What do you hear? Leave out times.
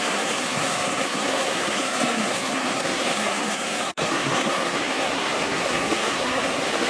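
A shallow rocky stream rushing over boulders in small rapids.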